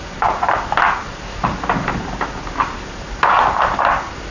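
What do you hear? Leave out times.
Wooden test blocks clacking as they are picked up and set one by one into the slots of a Minnesota Spatial Relations Test formboard.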